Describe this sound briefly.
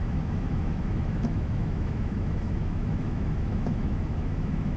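Steady low rumble inside an Airbus A320's cockpit as the airliner rolls along the runway after landing and slows toward the runway end.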